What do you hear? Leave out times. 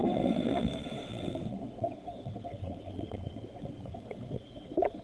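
Scuba diver's exhaled bubbles rushing out of the regulator, heard underwater.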